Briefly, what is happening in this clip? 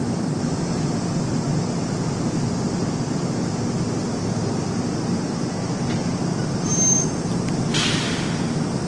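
Kintetsu 16000 series electric limited express train rolling slowly into a platform with a steady low rumble.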